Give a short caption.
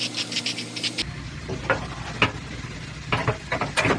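Air tools working sheet-metal car body panels.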